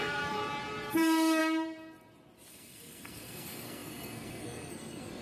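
Electric commuter train's horn, on an ex-Tokyo Metro 5000 series set, sounding as it gets ready to leave. A softer sustained tone comes first, then a short, loud blast about a second in. A quieter steady hiss follows.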